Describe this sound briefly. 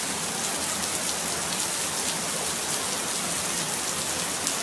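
Steady rain: a dense, even hiss of falling rain with faint scattered drop ticks.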